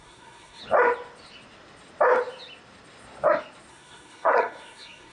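Briard barking four times, single deep barks about a second apart, after a few sharp clicks at the start.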